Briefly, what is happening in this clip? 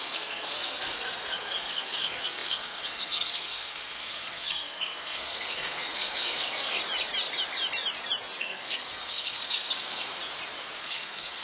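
Wind chimes tinkling over a steady outdoor ambience.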